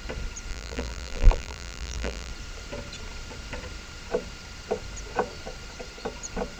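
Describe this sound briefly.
Small bird pecking at seed and peanuts in an old metal roasting tin on a bird table: quick, irregular taps and scratches.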